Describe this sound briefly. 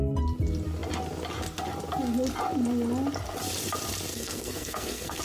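Chopped onion and garlic sizzling in hot oil in a stainless steel frying pan, stirred with a wooden spatula that scrapes and taps against the pan.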